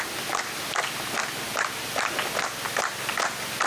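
A group clapping hands in a steady rhythm, about two and a half claps a second.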